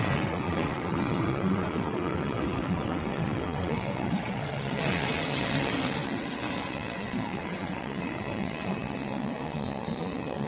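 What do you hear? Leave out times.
DZ70 twin-screw snack extruder line running while it extrudes product: a loud, steady machine noise with a steady high whine.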